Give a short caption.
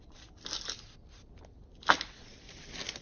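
Bark being stripped by hand from a felled small-leaved lime trunk.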